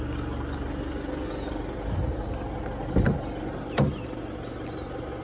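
Pickup truck engine idling steadily. Two sharp clicks, about two and a half and three and a half seconds in, as the driver's door latch releases and the door swings open.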